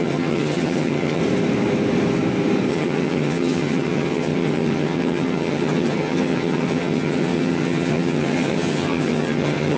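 Steady cabin noise inside an Airbus A321-231 airliner in flight on its descent: an even rumble of airflow and its IAE V2500 turbofans, with a faint steady hum running through it.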